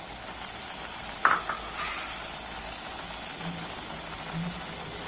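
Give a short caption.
Grated raw papaya cooking in its juices in a metal karahi: a steady, soft sizzle.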